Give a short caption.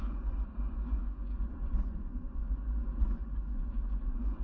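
Steady low rumble of wind buffeting and road noise picked up by a handlebar-mounted camera on a moving road bike, with scattered faint clicks.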